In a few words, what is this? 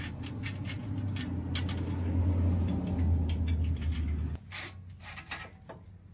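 tools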